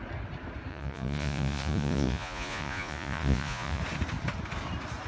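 Hydraulic excavator tearing into a wooden house's demolition debris: the diesel engine runs steadily while splintering lumber and debris crunch and crack. It is loudest about two and three and a half seconds in.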